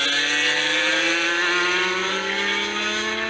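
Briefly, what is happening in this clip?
Racing motorcycle engines accelerating along the track, their pitch climbing steadily and dropping back at each upshift, several times over.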